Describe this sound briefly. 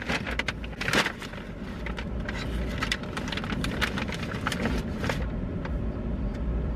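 Crinkling and rustling of a paper shopping bag with assorted clicks and knocks of someone settling into a car seat, over a steady low car rumble.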